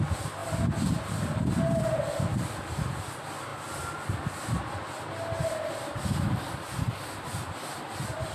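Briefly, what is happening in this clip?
Board duster rubbed across a chalkboard in repeated back-and-forth strokes, wiping off chalk writing.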